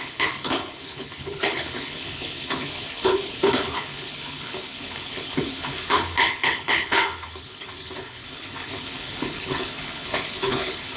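Metal spatula scraping and clicking against a stainless-steel kadai as a tomato-onion masala is stirred, in several short bursts, over a steady frying sizzle from the pans.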